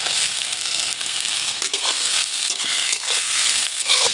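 Chopped onions sizzling as they fry in hot ghee, with a spatula stirring them in the pan and making irregular clicks and scrapes against it.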